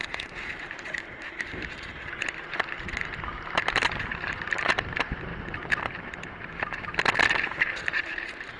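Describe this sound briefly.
A steel-frame mountain bike riding over a rough dirt path: continuous tyre and wind noise with frequent rattles and knocks as the bike goes over bumps.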